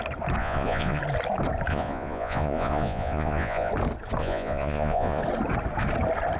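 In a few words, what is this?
water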